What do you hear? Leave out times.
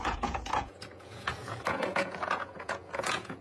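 Many quick clicks, taps and knocks of small things being handled and set down, as in restocking and organizing.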